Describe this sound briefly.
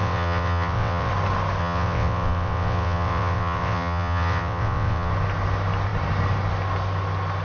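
Big farm tractor diesel engines running steadily under tillage load.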